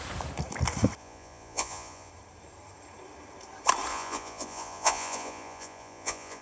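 Badminton shuttlecock struck back and forth by rackets in a rally: a series of sharp, separate hits a second or two apart.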